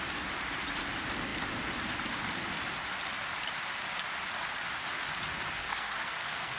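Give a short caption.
Steady rain falling, with thunder rumbling low underneath.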